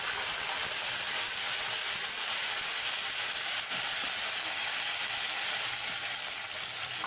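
Ginger-garlic paste sizzling and spattering in hot oil in a kadhai, stirred with a steel spoon. The sizzle eases a little about five and a half seconds in.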